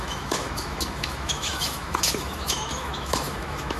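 A few sharp, separate knocks of tennis balls on a hard court (bounces and racket strikes), the loudest about half a second in and others about two and three seconds in, over a steady low outdoor rumble.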